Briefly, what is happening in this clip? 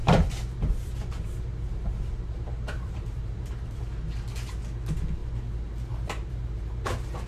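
Trading cards and hard plastic card holders being handled on a tabletop.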